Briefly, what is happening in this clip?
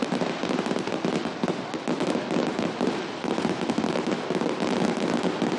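Fireworks display going off in a dense, unbroken barrage.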